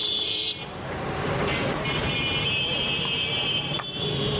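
Busy street traffic with vehicle horns honking, under two sharp chops of a butcher's cleaver on a wooden chopping stump near the end.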